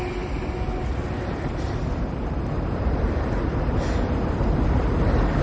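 Low rumbling noise with no tune or beat, slowly growing louder.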